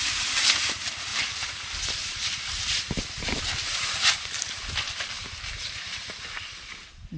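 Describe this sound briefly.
Hose-fed pesticide spray lance hissing as it mists coffee bushes, over a steady, fast low pulsing drone, with a few faint voices.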